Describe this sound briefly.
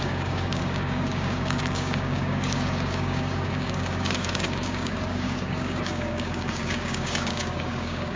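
Quad bike (ATV) engine running steadily under load as it drags a large log over muddy ground, with scattered crackles and snaps of wood.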